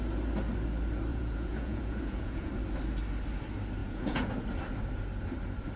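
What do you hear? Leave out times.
Konstal 105Na tram running along the track, heard from the driver's cab.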